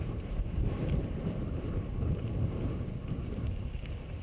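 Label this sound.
mountain bike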